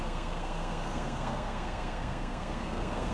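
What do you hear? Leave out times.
A car driving at steady speed: constant tyre and road noise over a low engine hum.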